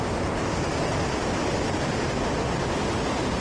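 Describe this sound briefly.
A river in flood, high and muddy, rushing through white-water rapids: a steady, unbroken rush of water.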